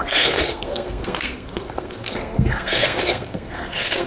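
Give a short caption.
Close-miked eating sounds of a person chewing and biting into steamed momos and mouthfuls of chow mein noodles.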